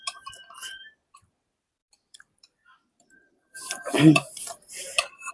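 People eating: chewing and lip-smacking with small wet mouth clicks about half a second in. About three and a half seconds in comes a short voiced murmur mixed with a breathy hiss, lasting about two seconds.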